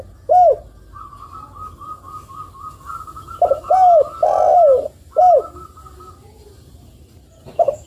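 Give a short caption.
Spotted dove cooing.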